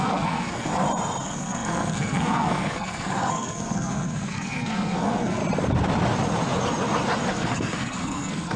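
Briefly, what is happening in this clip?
Military Aérospatiale Puma helicopter running in a low hover, its rotor noise steady under a high wavering turbine whine.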